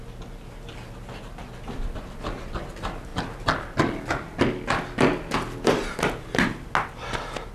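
Footsteps on a hard floor, about three a second, coming closer and growing louder, then fading away near the end.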